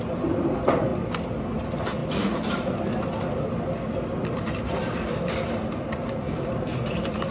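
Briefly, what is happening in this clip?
Scattered light clicks and clinks of utensils against crockery over a steady background hum.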